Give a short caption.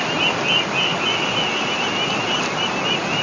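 Shallow, murky river water running over and around boulders, giving a steady even rushing.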